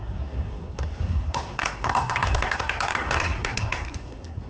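A small crowd of spectators clapping for about two and a half seconds, starting about one and a half seconds in, over a steady low rumble.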